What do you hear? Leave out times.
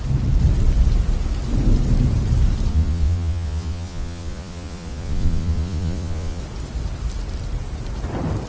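Steady rain with rolling thunder.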